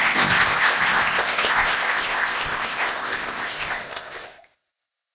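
Audience applauding in a hall, a dense steady clapping that fades out near the end.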